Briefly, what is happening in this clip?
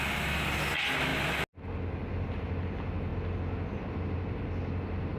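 Heavy diesel engine of an excavator running steadily.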